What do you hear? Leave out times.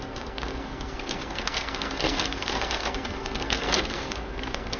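Packaging being handled: a run of light, irregular crinkles and crackles.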